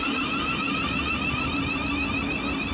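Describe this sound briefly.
Thameslink Class 700 electric multiple unit running past close by: a steady high whine from its traction equipment over the rumble of wheels on rail.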